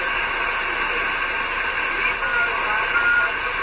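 Steady hiss from a six-metre single-sideband receiver, with a weak voice barely showing through it: the tropospheric signal has faded down into the noise (QSB).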